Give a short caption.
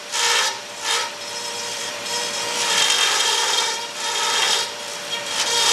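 Dremel rotary tool with a carbide reaming bit running at high speed, with a vacuum hose drawing off the dust at the hole.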